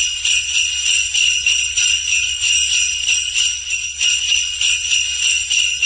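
Sleigh bells jingling, shaken in a steady rhythm of about three shakes a second.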